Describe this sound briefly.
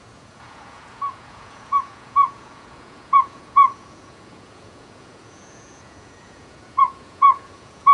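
Owl calls.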